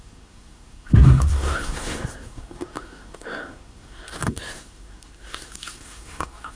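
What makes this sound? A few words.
handling noise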